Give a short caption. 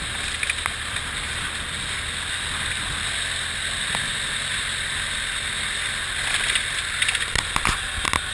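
Motorcycle riding on a gravel dirt road: steady engine and road noise.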